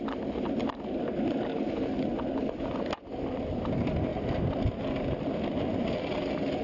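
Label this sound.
street luge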